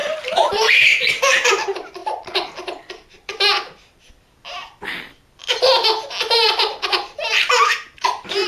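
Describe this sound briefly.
A baby laughing in repeated bursts of giggles and high squeals.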